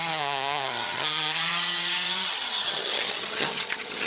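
Chainsaw cutting at full throttle, its pitch wavering and stepping as it works through the palm trunk, then winding down about two and a half seconds in as the throttle is released. Near the end come a couple of sharp thuds as the cut section of palm lands.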